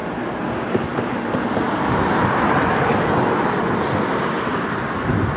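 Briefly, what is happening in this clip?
Outdoor wind noise rumbling on the microphone.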